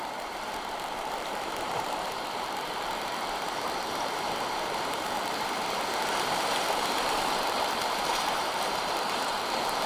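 Rushing water of a river rapid, a steady noisy rush that grows gradually louder as the canoe runs into broken whitewater.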